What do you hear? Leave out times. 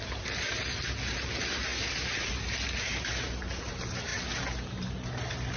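Plastic bag rustling and crinkling in irregular bursts as a folded fabric cover is pulled out of it and opened up, over a steady low hum.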